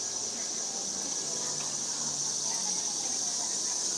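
Steady high-pitched insect buzz running without a break, with faint voices of people talking underneath.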